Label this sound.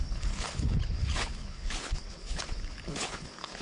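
footsteps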